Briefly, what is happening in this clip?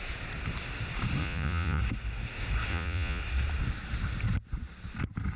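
River whitewater rushing and splashing over a pole-mounted GoPro, with heavy rumbling buffeting on the microphone. The sound drops out briefly several times as the camera is swamped.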